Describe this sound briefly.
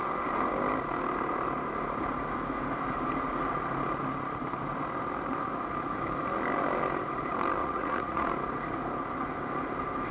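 Enduro dirt-bike engine running steadily under way on a rough dirt trail, heard from on board the bike.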